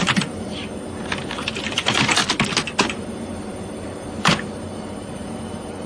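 Typing on a computer keyboard: quick runs of key clicks, a short pause, another run of clicks, then a single louder keystroke about four seconds in.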